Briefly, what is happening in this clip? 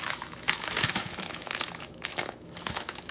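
Paper microwave popcorn bag crinkling and rustling in irregular spells as it is handled and unfolded.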